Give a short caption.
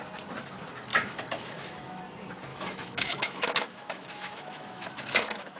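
A service dog panting as it scrabbles up and noses through a heap of wooden boards and metal junk, searching for a bringsel hidden up high.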